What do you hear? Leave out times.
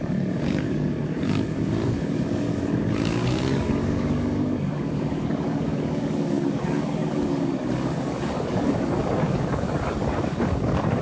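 Motorcycle engines running and revving, their pitch rising and falling, with wind noise on the microphone.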